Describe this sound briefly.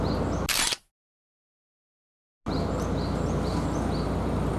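Outdoor ambience with a steady background noise and a small bird calling in runs of short, high, rising chirps, several times.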